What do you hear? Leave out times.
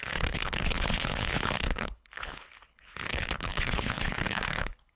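Leather gloves rubbing and creaking right beside binaural dummy-head microphones.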